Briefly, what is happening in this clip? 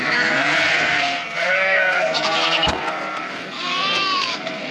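A mob of ewes and lambs bleating, many calls overlapping without a break.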